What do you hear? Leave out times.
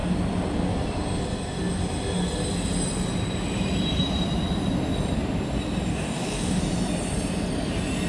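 Empty autorack cars of a CSX freight train rolling past close by: a steady rumble of steel wheels on rail.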